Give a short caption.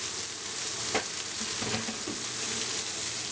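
Tomato and chile salsa sizzling steadily in a hot stainless steel pan, with a few clicks from a utensil against the pan.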